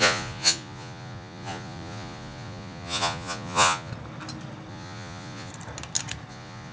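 Light metallic clicks and taps from air rifle parts being handled on a workbench, a scattered handful of them, the loudest near the start and around three to four seconds in.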